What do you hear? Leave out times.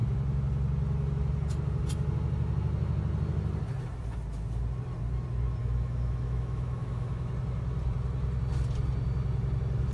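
Heavy truck's diesel engine and road noise droning steadily inside the cab while driving.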